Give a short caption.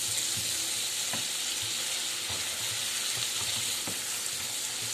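Margarine and chopped chocolate melting and sizzling in a pan over low heat, stirred with a silicone spatula that scrapes softly now and then. The steady hiss slowly fades.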